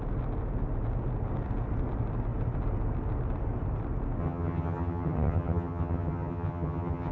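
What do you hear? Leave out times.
Steady road noise inside a car cruising on a highway: an even, deep rumble of tyres and engine that holds unchanged throughout.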